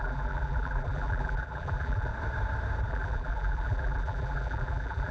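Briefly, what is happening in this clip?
Motorcycle riding along at a steady speed: engine running evenly under heavy low wind rumble on the bike-mounted camera's microphone.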